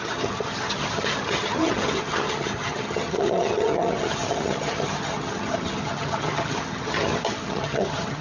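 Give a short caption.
Red shop rags rubbing and wiping the inside of a removed metal 4L60E transmission pan, cleaning out the old fluid, with a few light knocks and clicks as the pan is handled.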